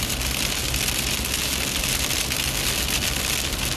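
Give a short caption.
Steady rain pattering on a moving car, heard from inside the cabin, over a steady low rumble of the engine and tyres on a wet road.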